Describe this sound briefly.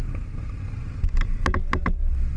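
ATV engine running under way over rough trail, revving up now and then, with the machine rattling and knocking over bumps.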